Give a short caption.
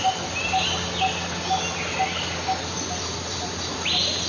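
Forest birds calling.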